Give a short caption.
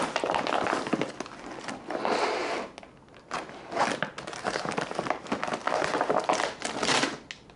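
Thin plastic military ration pouch crinkling and rustling in uneven bursts as it is opened and its packaged contents are handled.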